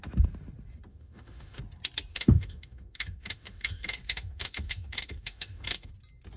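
A PEX crimp tool being worked onto the crimp ring of a new stop valve on a PEX water line: a couple of dull knocks, then a quick run of sharp metallic clicks, about four a second, from about one and a half seconds in until near the end.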